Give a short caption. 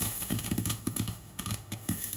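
Corn kernels popping in hot oil in a pan covered with a glass lid: a dense, irregular stream of sharp pops.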